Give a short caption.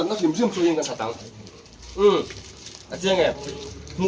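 Speech only: a man talking in bursts with short pauses.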